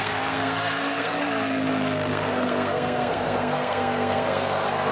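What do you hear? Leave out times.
Two drag-racing muscle cars, one a supercharged first-generation Camaro, launching from the line and accelerating hard down the strip.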